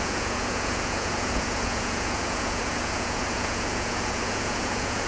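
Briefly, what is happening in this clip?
Steady hiss with a faint hum underneath.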